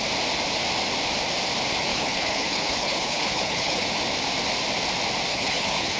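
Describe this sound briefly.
River water pouring over a dam spillway and crashing into whitewater below, a loud, steady rush.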